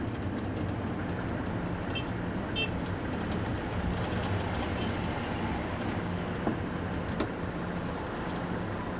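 Engine and road noise inside a moving van's cabin: a steady low engine hum under constant road rumble.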